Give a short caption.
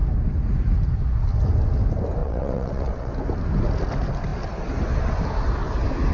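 Wind buffeting a helmet-mounted camera's microphone while riding an electric bike, a loud, steady low rumble of rushing air.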